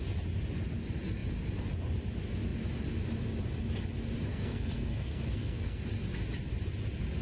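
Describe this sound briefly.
Freight train of tank cars rolling steadily past: a continuous loud rumble of steel wheels on the rails, with scattered clicks as the wheels cross the rail joints.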